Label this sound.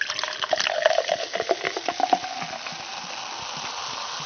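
pouring liquid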